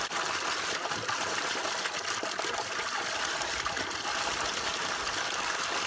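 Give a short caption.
Water gushing from a pipe outlet and splashing into a pond.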